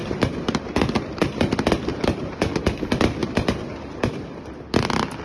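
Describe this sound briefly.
A 1.4G three-cake fireworks combo firing: a rapid, unbroken string of sharp bangs with crackle between them.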